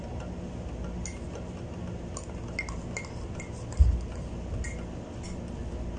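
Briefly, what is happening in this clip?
Pot of palm sugar syrup with pandan leaves heating on the stove: faint, scattered ticks and small clicks over a low steady hum.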